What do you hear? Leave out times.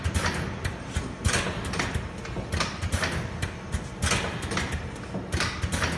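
Single-head suppository filling and sealing machine running.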